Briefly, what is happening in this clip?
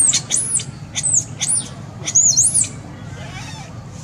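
Baby macaque crying.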